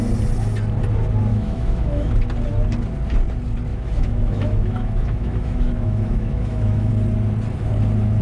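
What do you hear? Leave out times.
Liebherr 914 Compact wheeled excavator's diesel engine running at a steady speed, with a few short hissing bursts.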